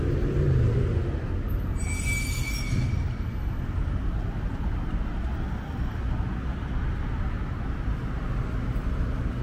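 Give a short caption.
Road traffic passing on a multi-lane road: a steady rumble of car engines and tyres.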